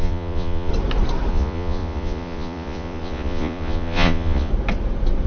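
Motorhome turn-signal flasher clicking steadily, about three to four clicks a second, over a low steady hum. A short squeak about four seconds in.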